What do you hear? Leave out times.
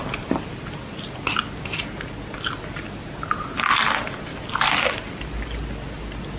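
Close-up crunching and chewing of battered deep-fried pork (tangsuyuk).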